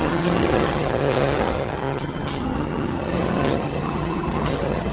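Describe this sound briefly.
Drift car's engine revving up and down over and over as it is driven, heard from inside the cabin.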